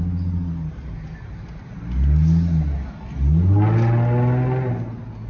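Car engine heard from inside the cabin as the car pulls away, revving up twice: a short rise in pitch about two seconds in, then a longer, higher one from about three and a half seconds that drops back near the end.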